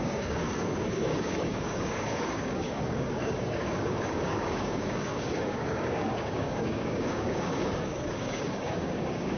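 Freight train of tank cars rolling past: a loud, steady rumble of steel wheels on the rails, with scattered clicks as the wheel sets cross rail joints.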